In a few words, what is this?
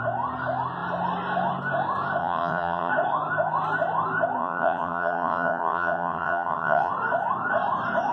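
siren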